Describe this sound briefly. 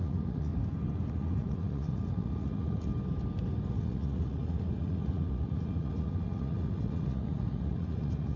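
Jet airliner heard from inside the cabin at take-off thrust: a loud, steady rumble of engines and airflow through the take-off roll, lift-off and initial climb.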